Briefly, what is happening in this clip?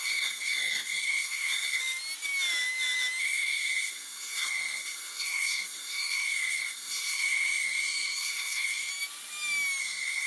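Electric router running at high speed with a high whine, its pitch dipping and recovering as the bit cuts a bowtie-inlay recess into a wooden tabletop.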